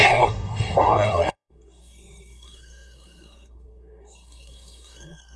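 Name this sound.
cat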